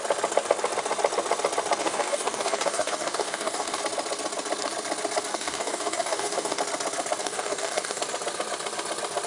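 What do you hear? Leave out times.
Jensen #50 toy steam engine.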